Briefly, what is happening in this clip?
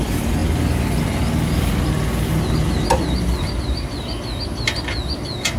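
Metal hand tools clinking against a car's front brake caliper and steering knuckle: a few separate clinks.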